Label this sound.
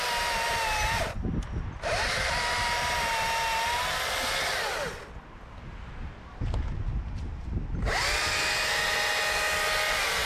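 chainsaw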